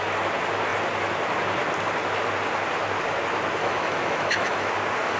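Steady background hiss with a faint low hum, with one short light click about three-quarters of the way through.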